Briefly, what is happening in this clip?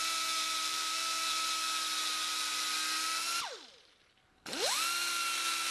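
High-speed die grinder porting the oil pump inlet passage of an engine block.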